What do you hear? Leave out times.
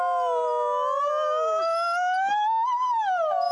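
Several wolves howling together: long, overlapping held notes at different pitches that slowly rise and fall and cross one another.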